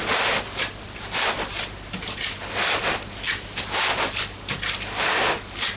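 Polystyrene foam end caps and a cardboard box rubbing and scraping as a boxed server is slid out of its packaging, in a string of short, irregular scrapes and rustles.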